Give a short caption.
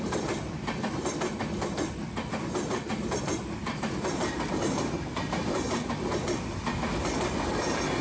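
Passenger train passing close at speed. A diesel locomotive's heavy rumble comes first.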